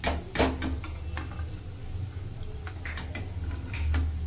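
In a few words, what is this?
skimmer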